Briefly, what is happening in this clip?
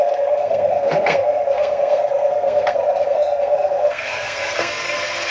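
HUINA radio-controlled toy excavator's electric motors and gearboxes whirring steadily.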